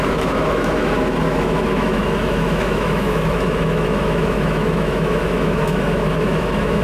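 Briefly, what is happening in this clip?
Bathroom ceiling exhaust fan running, a steady whir with a low hum, moving about 62 CFM; a few faint clicks.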